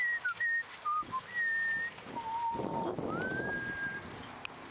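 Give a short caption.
A person whistling a tune: a string of clear held notes stepping up and down.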